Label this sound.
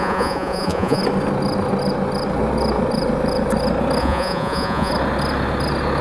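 cricket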